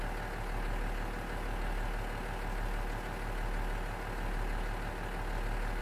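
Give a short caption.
Cummins DMF14HZ diesel engine of a JR KiHa 47 diesel railcar idling steadily, its level rising and falling in a slow, regular beat.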